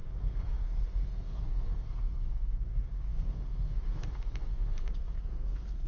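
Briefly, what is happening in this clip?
Car being driven: a steady low rumble of engine and road noise.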